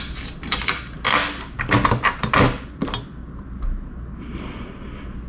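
Small metal washers clicking and clinking as they are fitted onto the bolts of a Hepco & Becker luggage rack's steel mounting plate: a run of short, sharp clicks over the first three seconds or so.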